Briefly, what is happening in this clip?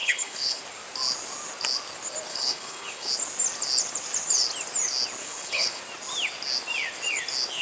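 A flock of chopi blackbirds calling together in a chorus of quick, sharp whistled notes that slide downward.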